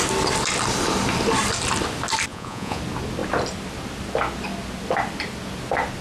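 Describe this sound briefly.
Close-miked eating of spicy stir-fried noodles: wet slurping, chewing and lip smacks in a quick run of sharp, moist clicks.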